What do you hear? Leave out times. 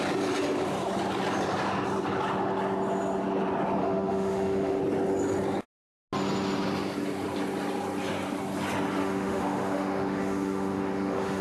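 Sawmill machinery running loud and steady: a steady hum of motors under a clattering rattle of conveyors.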